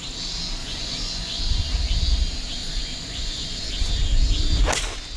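A 5-iron striking a golf ball: one sharp, crisp click about five seconds in, over steady chirping of insects.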